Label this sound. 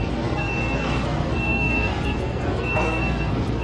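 reversing alarm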